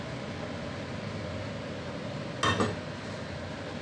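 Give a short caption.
Steady hiss of water boiling under a stainless-steel steamer basket.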